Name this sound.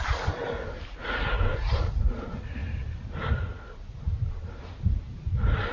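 breathing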